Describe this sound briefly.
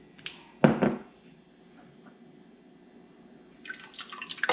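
Thick tomato sauce glopping out of a glass jar into a Crock-Pot, with a few knocks of the jar against the pot.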